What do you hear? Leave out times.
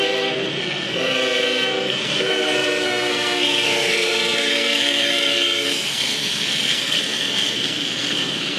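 Locomotive's multi-chime air horn sounding the grade-crossing signal: two long blasts, a short one.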